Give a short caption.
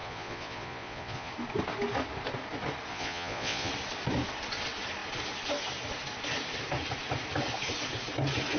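A plucked chicken being scrubbed with salt by hand in a plastic basin in a stainless-steel sink: wet rubbing, with a dozen scattered knocks against the basin and sink.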